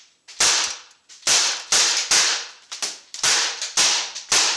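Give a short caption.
Crosman AK1 CO2 BB rifle firing a string of shots, each a sharp crack with a short ringing tail, with BBs striking the plastic Xbox console and flying about.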